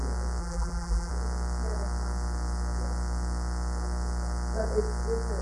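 Steady electrical mains hum in the sound system, with a faint, distant voice talking off-mic now and then, most clearly near the end.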